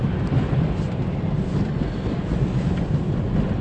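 Steady low road and tyre noise with engine hum, heard inside the cabin of a 2018 Toyota RAV4 driving on a wet, broken road.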